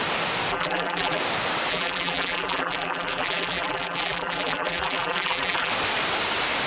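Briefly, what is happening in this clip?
Heavy thunderstorm rain pouring down, a steady, dense hiss that holds even throughout.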